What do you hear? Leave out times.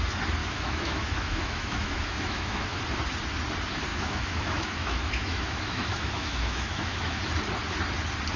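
Steady rain falling, a dense even patter with occasional sharper individual drops, over a constant low rumble.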